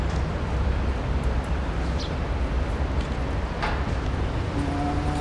觀音亭海濱公園, Magong City - In front of the temple
In front of the temple
Zoom H6+Rode NT4
Penghu County, Taiwan, 23 October